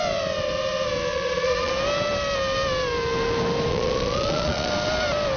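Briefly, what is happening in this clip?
FPV mini quadcopter's brushless motors and propellers whining.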